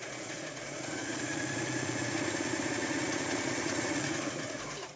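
Electric household sewing machine stitching a test seam on freshly rethreaded thread. The motor speeds up over the first second, then runs at a steady, fast stitching rhythm and stops near the end.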